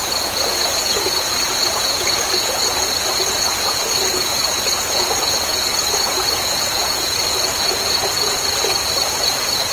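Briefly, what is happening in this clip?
River water running and trickling, under a steady, high-pitched chorus of crickets in two constant bands of pitch.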